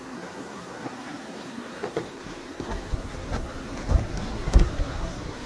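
Footsteps on rough glacier ice, a few irregular steps, over a steady hiss. From about halfway, wind buffets the microphone with a low rumble.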